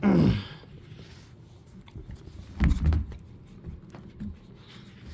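Dog playing with a rope toy: scuffling and light clicks, with a short falling vocal sound near the start and a heavier thump about two and a half seconds in.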